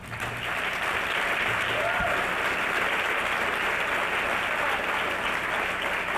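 Audience applauding. It starts abruptly, holds steady and begins to fade near the end.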